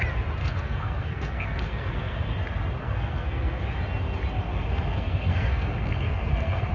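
Outdoor park ambience while walking: a steady low rumble underneath, faint scattered bird chirps, and light irregular footsteps on a paved path.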